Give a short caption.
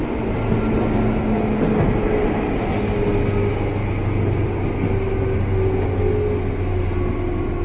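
Tobu 9000 series electric train running, heard from aboard. Its motor tones slide slowly down in pitch as the train slows.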